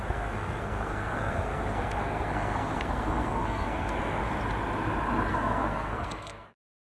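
Steady outdoor noise, a low rumble with a soft hiss above it, fading out quickly about six and a half seconds in.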